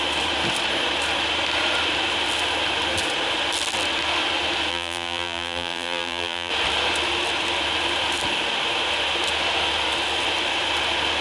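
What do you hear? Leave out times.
Dyson DC40 upright vacuum cleaner running steadily while pushed over a thick shag rug, a constant whine and rush of air, with scattered sharp ticks and crackles of debris being sucked up.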